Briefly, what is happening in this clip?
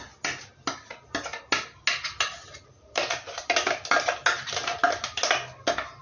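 A spoon scraping and clinking against the inside of a stainless-steel mixer-grinder jar as thick ground dal paste is scooped out into a steel pot.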